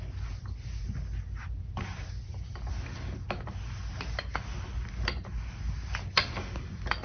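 Wooden rolling pin rolling pizza dough across a floured silicone mat: faint rubbing with scattered light clicks, over a low steady hum.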